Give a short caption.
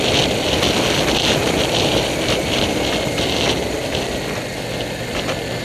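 Cruiser motorcycle engine running at road speed under wind rush on the handlebar-mounted microphone.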